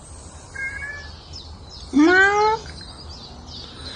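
A domestic cat meows once, about two seconds in: a single call of well under a second that rises in pitch.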